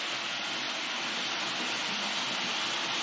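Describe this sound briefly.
H0-scale Roco model of an ÖBB Rh 1216 Taurus electric locomotive running with its train of tank wagons, giving a steady rushing noise.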